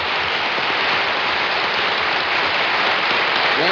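Studio audience applauding: a dense, even clapping that holds steady throughout, with a man's voice coming in right at the end.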